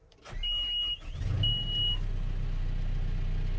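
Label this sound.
backhoe engine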